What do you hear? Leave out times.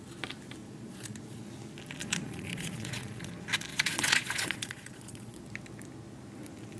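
Crispy breading of spicy fried chicken crackling and crunching close to the microphone.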